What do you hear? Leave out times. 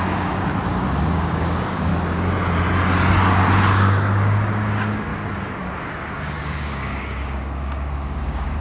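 Highway traffic passing.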